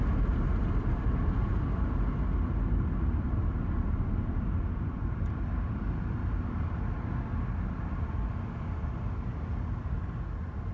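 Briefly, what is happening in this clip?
Steady low rumble of a car driving, heard from inside the cabin: tyre and engine noise.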